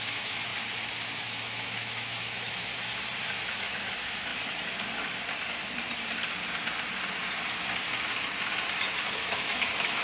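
Model freight train running along the layout track: a steady whirring hiss from the locomotive and rolling cars, with faint clicking of wheels over the track that grows louder as the train comes closer.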